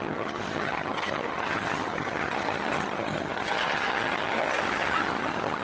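Ice hockey play: skate blades scraping and carving the ice, with scattered clacks of sticks and puck.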